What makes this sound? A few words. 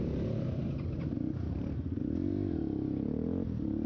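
motorcycle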